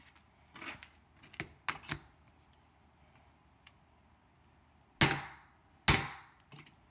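Two hard hammer blows on a steel seal driver, about a second apart, driving a new wheel seal further down into a truck hub so that it sits level all round. A few lighter metal clinks come first as the driver is set on the seal.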